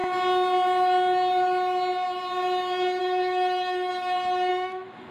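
Electric locomotive horn sounding one long, loud, steady note, cutting off about four and a half seconds in. The rush of the flooded river returns faintly after it.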